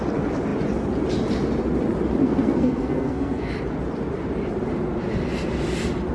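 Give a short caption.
Wheeled suitcase being pulled over a rough tarmac walkway: a steady rumble from its wheels.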